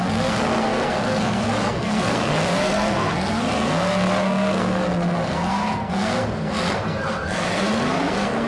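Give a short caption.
Several demolition derby cars with their engines revving hard, the pitch rising and falling over and over in a loud, continuous din.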